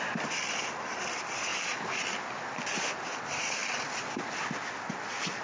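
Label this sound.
footsteps in snow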